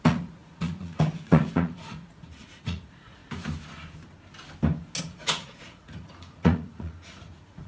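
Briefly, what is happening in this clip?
Wooden vanity cupboard being shuffled and manoeuvred into place: a string of irregular wooden knocks, bumps and rubbing scrapes, some sharp and loud, others faint.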